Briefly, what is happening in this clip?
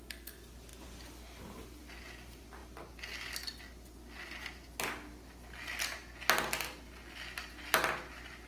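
3D-printed plastic dual-spool string-climbing rocket toy being worked by hand on its string.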